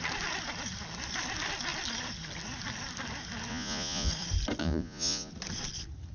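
Baitcasting reel being cranked steadily with a fish on the line, its gears whirring. A few sharp knocks and clicks and a brief high hiss come about four to five seconds in.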